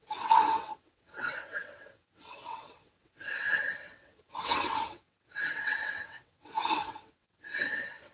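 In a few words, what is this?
breathing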